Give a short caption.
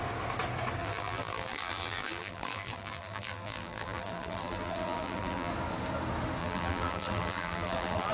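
Skateboarding on concrete: wheels rolling and a series of sharp clacks and knocks from the board's pops, truck hits and landings.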